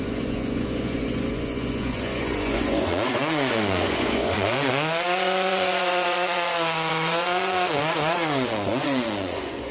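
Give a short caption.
85cc big-bore two-stroke Makita chainsaw on its stock muffler, blipped up and down again and again while cutting into a log round, its pitch rising to high revs and dropping back each time. A fresh chain is being broken in with short throttle blips rather than held wide open.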